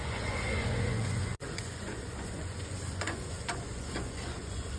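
Steel pan sizzling as boiled penne is tipped into hot oil and sautéed vegetables and stirred, with a few sharp clicks of the metal ladle against the pan. A steady low hum runs underneath.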